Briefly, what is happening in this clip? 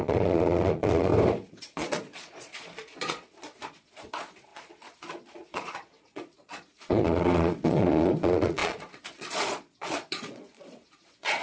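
A mallet rapidly tapping a ceramic floor tile to bed it into fresh mortar.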